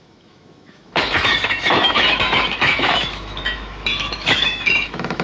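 Breaking glass: a sudden crash about half a second in, then a dense run of clinks and rattles that thins out over about four seconds.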